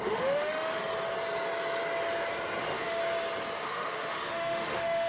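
Handheld electric leaf blower switched on: its motor whine rises quickly to a steady high pitch over the rush of air as it blows debris off the sawmill track.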